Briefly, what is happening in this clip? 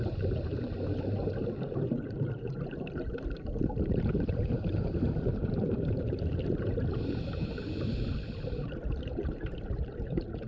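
Scuba diver breathing through a regulator underwater: a low gurgling rumble of exhaled bubbles.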